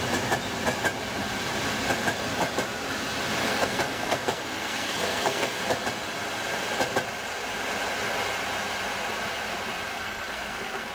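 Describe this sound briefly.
Electric-hauled passenger train of coaches passing close by, with a loud steady rumble.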